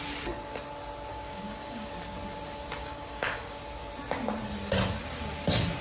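Metal ladle stir-frying food in a stainless wok: a low steady sizzle, with about five sharp clanks of the ladle against the pan in the second half.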